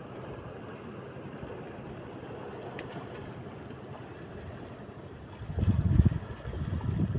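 Steady wash of shallow seawater over an exposed coral reef flat. About five and a half seconds in, wind buffets the microphone with low rumbling gusts for a couple of seconds.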